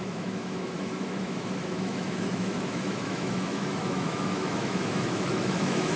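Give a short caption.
GE CC206 diesel-electric locomotive's engine running with a steady hum, growing steadily louder as the train approaches.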